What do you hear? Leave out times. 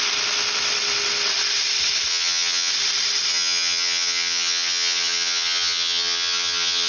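Belt sander running a 36-grit ceramic abrasive belt, first with a steady hum.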